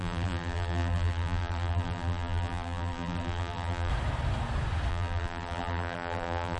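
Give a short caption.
Honda 400X motorcycle's parallel-twin engine running under way, a steady low rumble.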